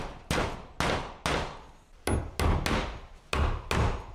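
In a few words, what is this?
hammer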